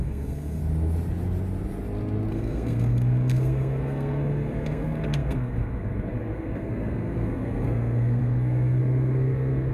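Pontiac Vibe GT's 2ZZ-GE inline-four and road noise heard from inside the cabin while driving. The engine note rises and holds, drops about five and a half seconds in, then holds steady again.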